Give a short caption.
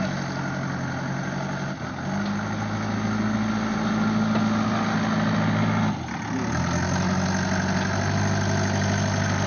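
JCB 3DX backhoe loader's Kirloskar diesel engine running loudly.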